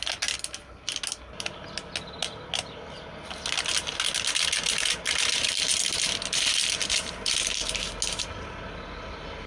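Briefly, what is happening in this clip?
Baking paper crinkling and crackling under hands in a plastic tray.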